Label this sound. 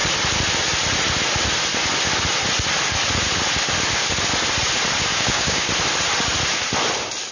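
firecracker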